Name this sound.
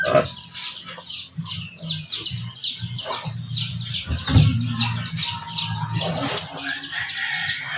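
chicken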